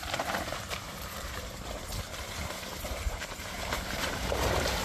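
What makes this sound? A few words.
dog rustling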